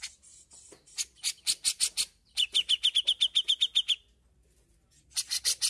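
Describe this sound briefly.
Grey-cheeked bulbul (cucak jenggot) calling in four bouts of fast chatter.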